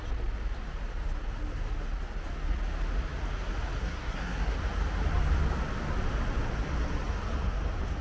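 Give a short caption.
Street traffic noise: a steady rumble of vehicles passing on the road.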